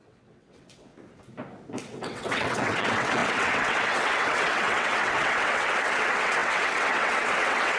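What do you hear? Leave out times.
Audience applauding.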